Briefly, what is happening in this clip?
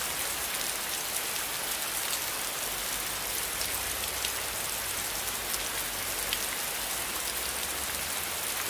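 Steady hiss of background noise with a low hum beneath it and a few faint clicks; no speech.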